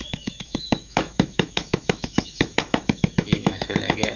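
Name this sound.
tamping block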